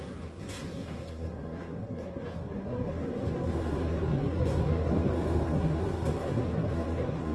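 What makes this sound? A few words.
machine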